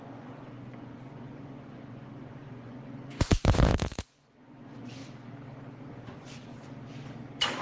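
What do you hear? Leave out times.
MIG welder laying short tack welds on the sheet-steel fender.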